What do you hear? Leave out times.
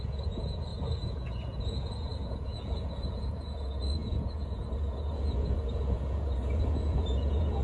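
Caterpillar D3K crawler dozer running over loose dirt. Its diesel engine gives a steady low drone, and the steel tracks give off a high squeal that comes and goes.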